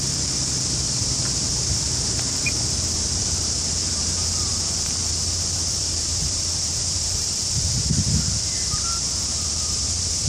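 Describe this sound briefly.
Steady, high-pitched chorus of insects over a low, steady hum.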